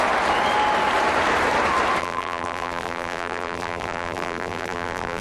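Audience applause, gradually dying away.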